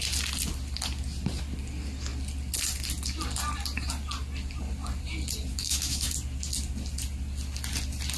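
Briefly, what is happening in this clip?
Dog chewing and tugging at a plush fabric toy: scattered scratchy tearing and crinkling noises in irregular bursts, over a steady low hum.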